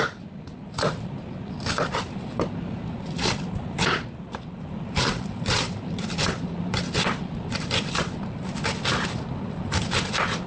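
Chef's knife chopping an onion on a wooden cutting board: a long string of uneven knocks of the blade on the board, closer together in the second half.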